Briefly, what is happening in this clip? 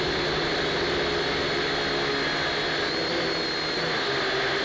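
Quadcopter drone's electric motors and propellers buzzing steadily, picked up by the drone's own onboard camera, with a slight waver in pitch now and then as it manoeuvres.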